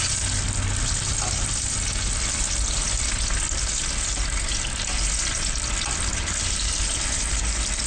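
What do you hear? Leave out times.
Tempura-battered banana pieces deep-frying in a pot of hot oil: a steady sizzle, with a few faint clicks as metal tongs move the pieces.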